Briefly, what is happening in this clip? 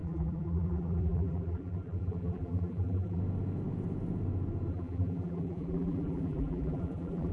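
Running sound of a 2010 Isuzu Erga PDG-LV234L2 city bus heard from inside the cabin. Its inline-six diesel engine drones loudest.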